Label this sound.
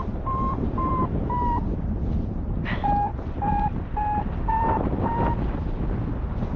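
variometer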